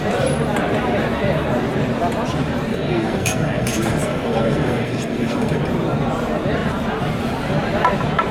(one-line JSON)
{"title": "Rue Sibie - Bar de Maraîchers", "date": "2011-10-21 12:09:00", "description": "A Band of Buriers / hapenning N°1 / Part 7", "latitude": "43.30", "longitude": "5.39", "altitude": "53", "timezone": "Europe/Paris"}